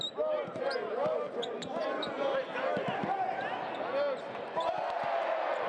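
Basketball shoes squeaking sharply and repeatedly on a hardwood court as players cut and stop, with a basketball bouncing on the floor.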